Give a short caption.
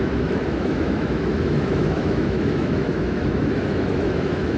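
City street traffic.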